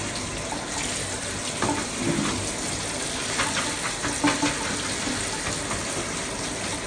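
Handheld shower head spraying water onto a tray of sprouting fodder seeds: a steady hiss of running water with a few faint clicks.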